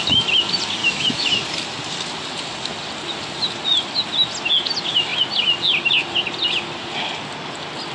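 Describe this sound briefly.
A small songbird singing.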